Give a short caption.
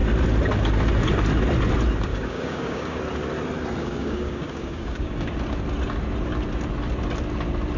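Land Rover Defender driving on a rough mountain dirt road, its engine running steadily, in several cut-together stretches.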